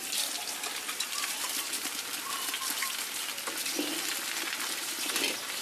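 Bánh xèo batter sizzling and crackling in a hot pan as the pancake fries, with many small pops and one sharper crack near the end.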